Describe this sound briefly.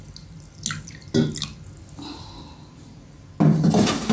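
Kitchen glassware and bowls being handled, with liquid sounds: scattered clinks and knocks, about a dozen in all.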